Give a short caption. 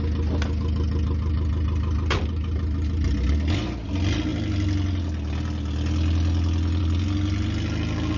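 1969 Ford Capri engine running and being revved, its note sagging and picking up again.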